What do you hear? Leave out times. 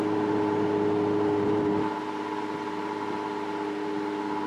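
Jeep driving at a steady speed on a paved road, heard from inside the cab.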